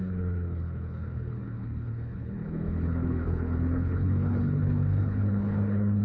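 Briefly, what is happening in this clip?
KTM 1290 Super Duke R's V-twin engine heard from a camera mounted on the bike, its revs rising and falling as it accelerates and backs off through the bends.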